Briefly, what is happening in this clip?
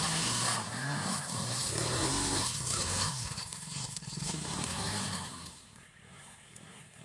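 Quad bike engine revving and accelerating as it is ridden, its pitch rising and falling again and again.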